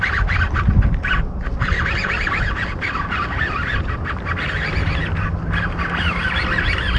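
A flock of waterside birds calling together: many short overlapping calls that run on without a break, over wind rumble on the microphone.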